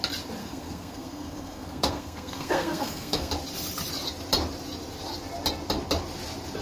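Steel utensils clinking and knocking as a metal spoon works over plates and a stainless-steel pot, in scattered irregular clinks about every half second to a second. A steady low hiss runs underneath.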